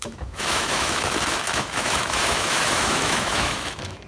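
Clear plastic bag crinkling and rustling as it is handled and pulled open, fading out near the end.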